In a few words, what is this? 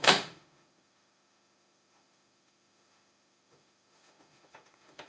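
kitten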